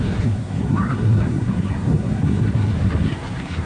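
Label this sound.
wind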